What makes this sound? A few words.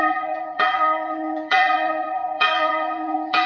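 church bell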